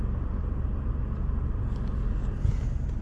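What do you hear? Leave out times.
Steady low hum of a car's running engine heard inside the cabin.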